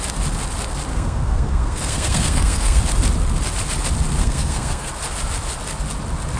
Old Sarum, Salisbury, UK - 058 Plastic caught on a rose; distant screams